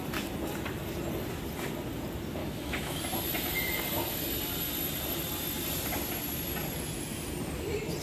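Kolkata East–West Metro train running, a steady low rumble with a few clicks. A thin high whine rises about a third of the way in, holds, and falls away near the end.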